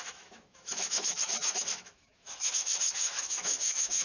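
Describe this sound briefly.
A sanding sponge rubbed by hand in quick back-and-forth strokes over the smooth painted steel inside a tool box lid, scuffing the paint so new paint will grip. The scrubbing hiss stops briefly several times.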